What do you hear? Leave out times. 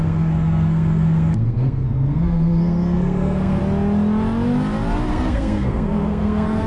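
Five-cylinder cars at full throttle.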